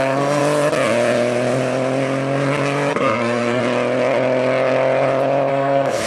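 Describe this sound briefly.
Peugeot 208 Rally4 rally car's turbocharged three-cylinder engine at full throttle, its pitch climbing through each gear and dropping at every upshift, with falling blips on downshifts.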